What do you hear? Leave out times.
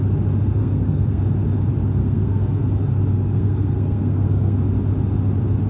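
Steady drone of a turboprop airliner in flight, heard inside the cabin: a strong low hum from the engines and propellers with a faint thin tone above it, unchanging throughout.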